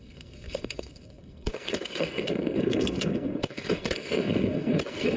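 Shotguns firing a quick volley: about six sharp shots between about two and five seconds in, the first the loudest.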